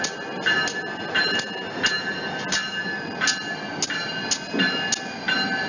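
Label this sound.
locomotive bell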